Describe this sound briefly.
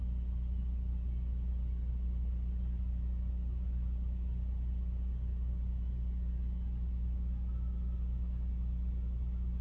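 A vehicle's engine idling steadily, a loud low hum heard from inside the cab.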